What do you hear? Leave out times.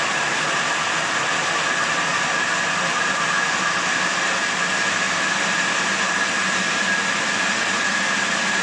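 Band sawmill running with its blade sawing a squared log.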